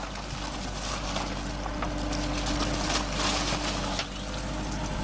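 Kubota tractor's diesel engine running steadily under load, driving a backhoe as its bucket digs into wet dirt and burnt wooden debris, with frequent sharp cracks, knocks and scraping from the bucket.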